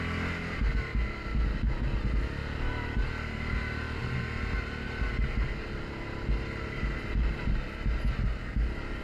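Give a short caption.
Yamaha Grizzly ATV's single-cylinder four-stroke engine running while riding.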